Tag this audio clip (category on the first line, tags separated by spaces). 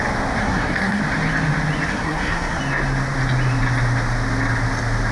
Soundscapes > Nature
soundscape data-to-sound alice-holt-forest nature weather-data artistic-intervention phenological-recording raspberry-pi sound-installation natural-soundscape modified-soundscape field-recording Dendrophone